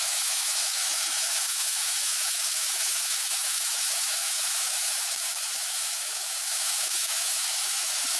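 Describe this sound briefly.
Onion, garlic and ginger paste frying in hot oil in a metal kadhai: a steady sizzle as it is stirred.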